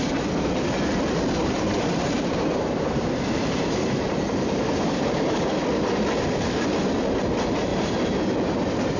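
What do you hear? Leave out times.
Freight train cars rolling past close by: a steady loud rumble and rattle of steel wheels on the rails, with a run of clicks as the wheels pass over rail joints.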